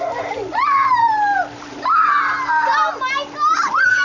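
Children's voices calling out in several long, high-pitched shrieks while water splashes in a swimming pool as they play.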